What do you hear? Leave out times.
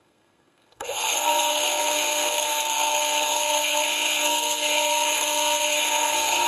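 Wood lathe switched on with a pen blank mounted, its motor spinning up with a rising whine.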